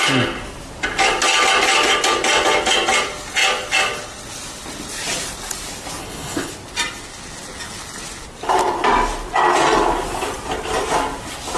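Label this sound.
hex key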